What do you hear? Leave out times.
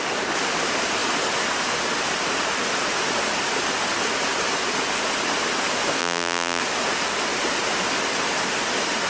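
Small waterfall spilling down a fern-covered rock face.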